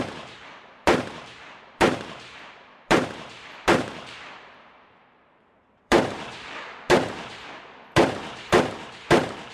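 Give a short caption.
AR-style semi-automatic rifle fired in quick strings of aimed shots, each shot sharp with a short fading echo.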